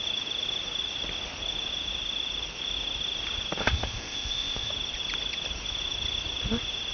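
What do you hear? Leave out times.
Crickets trilling in a steady high pulsing tone.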